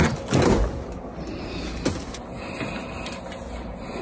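Refrigerator door being handled: two soft thumps about half a second apart, the second louder, as the door is pulled open, then a faint click.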